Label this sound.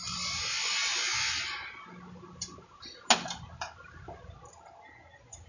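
hand tools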